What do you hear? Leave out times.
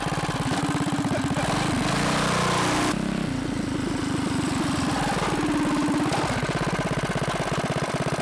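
Mega Moto 80 mini bike's small four-stroke single-cylinder engine running hard on a ride, revving up and dropping back again and again as the rider speeds up and brakes. The sound breaks off abruptly and resumes several times.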